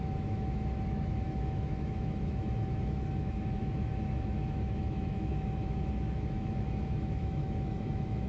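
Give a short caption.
Boeing 777-300ER cabin noise: a steady, loud roar of the GE90 engines and airflow.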